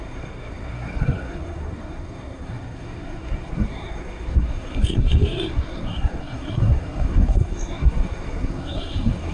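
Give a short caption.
Road traffic heard from a moving vehicle: engine and tyre noise, with wind rumbling on the microphone in uneven gusts.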